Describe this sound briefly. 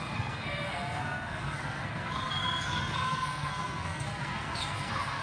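Busy volleyball gym ambience: balls bouncing and being hit across several courts, with the echoing chatter of players and spectators as a steady din.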